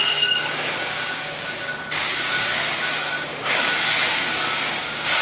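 Hand roll of stretch film unwinding under heavy tension as it is wrapped around a pallet: a loud hiss in pulls of a second or two with brief breaks, ending in a couple of short pulls near the end.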